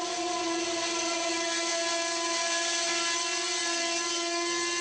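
Amtrak Northeast Regional passenger cars rolling past close by, with a loud steady pitched tone held over the rumble of the cars. It cuts off sharply near the end.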